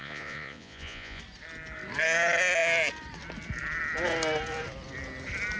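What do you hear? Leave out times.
A flock of sheep bleating: several animals calling one after another at different pitches, each bleat wavering.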